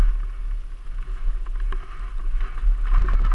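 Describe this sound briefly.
Snowmobile engine running hard through deep powder, heard from a helmet camera with a heavy rumble of wind on the microphone.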